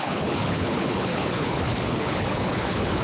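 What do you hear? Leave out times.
Bhange Jharna, a tall waterfall, pouring down: a steady, loud rushing noise of falling water.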